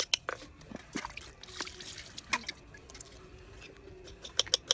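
Small kitchen knife cutting pieces of garlic and galangal on a round cutting board: sharp irregular ticks of the blade striking the board, with a quick run of taps near the end and a short scratchy rustle around the middle.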